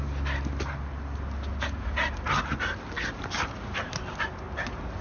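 A dog playing with a fabric toy held out to it, with a string of short, irregular breaths and scuffles that come thicker from about one and a half seconds in.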